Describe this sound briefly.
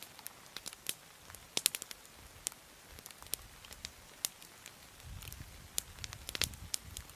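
Small campfire of branches crackling, with sharp irregular pops.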